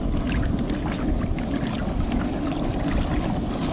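Twin-hull ski boat running on the water: a steady low rumble with wind on the microphone and scattered sharp knocks and rattles as the boat shakes.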